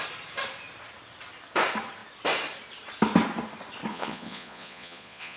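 A series of short animal calls at irregular intervals, about seven in all, the loudest about three seconds in.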